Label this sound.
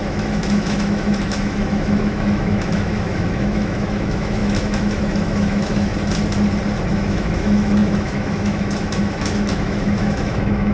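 arc welder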